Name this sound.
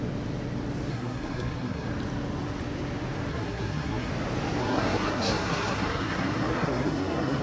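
engine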